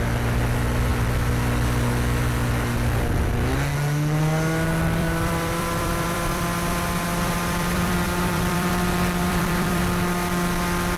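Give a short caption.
An Edge 540 RC aerobatic model plane's engine and propeller running, heard loud and close from a camera mounted on the airframe, with wind rush.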